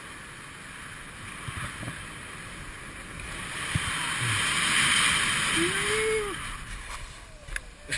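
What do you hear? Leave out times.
Air rushing over the jumper's head-mounted camera microphone as a BASE jumper glides down under an open parachute canopy.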